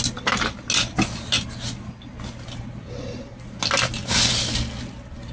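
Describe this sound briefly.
Hands handling the plastic housing of a rechargeable LED emergency bulb: a run of sharp plastic clicks and taps.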